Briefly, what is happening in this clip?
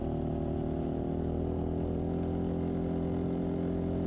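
Coleman CT200U minibike's single-cylinder engine running under way at a steady speed.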